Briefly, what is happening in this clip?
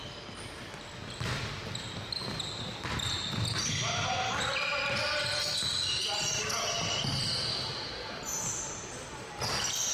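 A basketball game on a hardwood court: the ball bouncing on the floor at intervals, with players' indistinct calls and voices, all echoing in a large gym.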